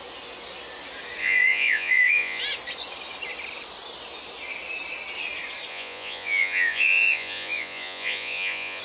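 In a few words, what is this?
bird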